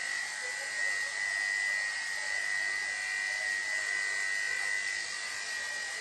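Electric dog grooming clippers fitted with a #10 blade running with a steady, even buzz as they clip the hair under a small dog's hindquarters.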